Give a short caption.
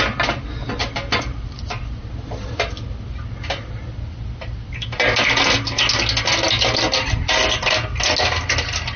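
Used engine oil from a Cat C12 diesel's oil pan pouring in streams into a metal drain pan, the flow throttled by a drain plug held partly out.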